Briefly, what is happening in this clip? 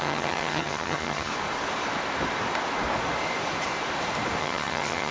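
Jet airliner engines running steadily, a wide rushing noise with a thin high whine and a low hum beneath it.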